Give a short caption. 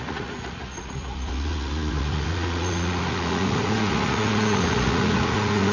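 Caterpillar D6R XL bulldozer's diesel engine running steadily under load as the dozer pushes earth.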